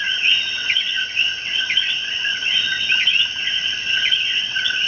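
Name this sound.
frogs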